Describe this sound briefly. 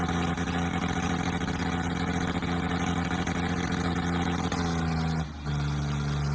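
Tractor diesel engines held at high throttle under heavy load: a John Deere 5050D and a Mahindra straining against each other on a chain in a tug-of-war.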